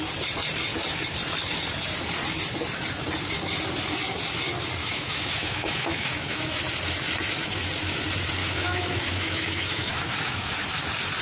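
Wooden spatula stirring and scraping mashed potato and sugar around a non-stick pan as it roasts in ghee, with a light sizzle and soft scattered taps.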